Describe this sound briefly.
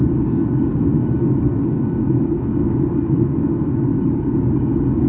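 Steady cabin noise inside a Boeing 737-8200 airliner in flight: a low rumble of airflow and the CFM LEAP-1B engines.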